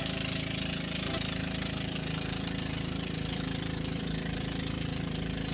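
Outrigger boat's engine running steadily at an even pace, with a fast regular chugging.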